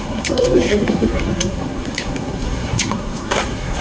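Close-up chewing of a mouthful of small whole selir fish and spinach, with many short wet mouth clicks and smacks scattered throughout.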